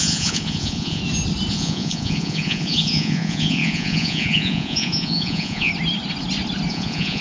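Birds chirping and singing around the lake, many short rising and falling calls over a steady low hum, with a brief hiss right at the start.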